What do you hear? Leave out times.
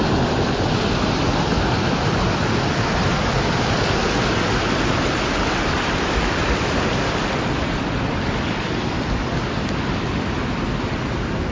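Turbulent river water rushing steadily over rapids, a loud, even rush.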